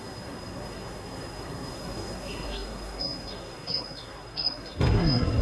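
Low steady city-alley ambience with a few small bird chirps. About four and a half seconds in, a sudden loud hit starts.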